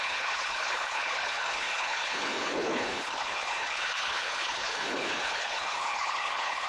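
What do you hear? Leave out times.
Cessna 172's piston engine running at low taxi power, heard inside the cockpit as a steady hum and hiss.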